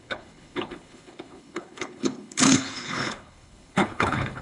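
Cordless drill briefly spinning a bolt out of the supercharger housing, its motor whine rising and then holding, between small metal clicks of the tool and bolts. Near the end comes a louder clatter as the drill is set down on the metal bench.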